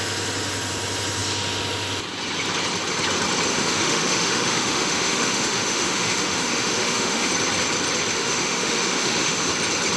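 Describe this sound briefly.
Heavy railway track maintenance machine running loudly, its engine and working gear making a dense mechanical noise.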